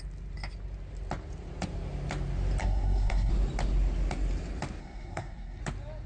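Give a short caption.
Hammer striking a steel chisel to chip at brick and concrete, in sharp metallic blows.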